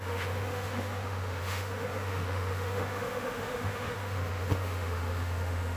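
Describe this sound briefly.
Honeybees buzzing steadily around freshly cut honeycomb.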